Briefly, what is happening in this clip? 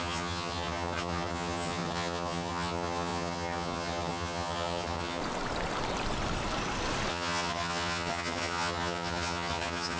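Small sea waves lapping and washing on the shore.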